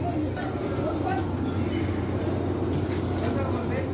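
Steady rumbling background noise of a busy supermarket with a constant low hum, and faint voices now and then.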